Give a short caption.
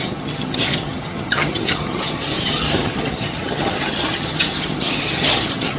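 Irregular clinks, ticks and scrapes of utensils, with wet food sounds, as a large tray of spicy glass-noodle seafood salad is worked.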